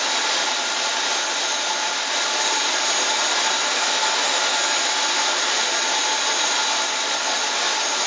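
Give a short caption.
JetCat P120 model jet turbine running steadily on a test stand at a constant speed: a loud, even rush of air with a high-pitched whine held on top.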